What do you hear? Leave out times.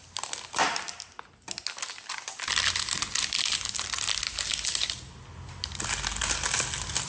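Baking paper crinkling and tearing in irregular rustles as it is peeled away from the edges and underside of a freshly baked sponge cake sheet.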